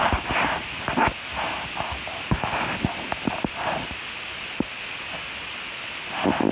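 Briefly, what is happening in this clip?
Steady hiss with scattered knocks, scrapes and low rubbing: handling noise from a recording device moved about close against cloth and small objects. The knocks come in irregular clusters.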